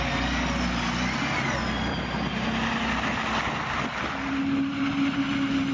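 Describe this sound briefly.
John Deere 8R-series tractor pulling a silage trailer, its engine running steadily.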